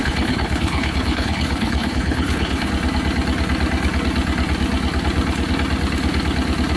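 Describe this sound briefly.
Small stationary engine running steadily with a rapid even beat, driving a corn puff extruder.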